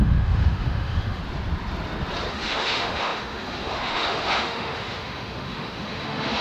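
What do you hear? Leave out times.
Bombardier CRJ-701ER's two rear-mounted General Electric CF34 turbofan engines running as the jet rolls out along the runway just after touchdown.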